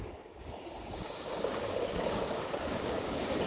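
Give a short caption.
Ocean surf.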